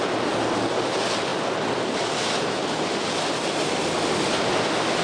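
Steady rush of moving water mixed with wind buffeting the microphone, an even hiss with no pitch or rhythm.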